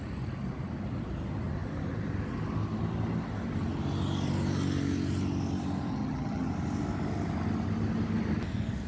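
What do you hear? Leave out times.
Steady road traffic of buses and cars passing.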